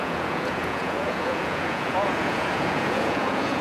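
Steady outdoor background noise with faint distant voices; a brief voice calls out about two seconds in.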